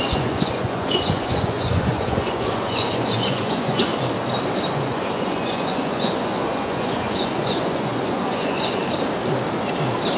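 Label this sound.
bird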